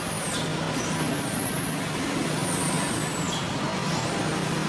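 Steady rumble of a running motor vehicle, with a few faint, thin, high sweeping whistles over it.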